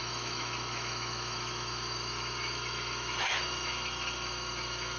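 Taft-Peirce surface grinder running with its wheel spinning free, clear of the work: a steady hum with high, steady whining tones. About three and a half seconds in, a brief hiss stands out above it.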